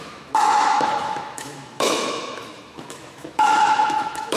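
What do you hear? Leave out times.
Pickleball paddles striking the plastic ball in a rally.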